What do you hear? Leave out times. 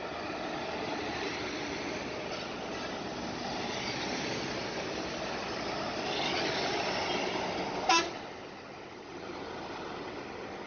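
Road traffic passing: buses, cars and motorbikes driving by, with vehicle horns honking at times.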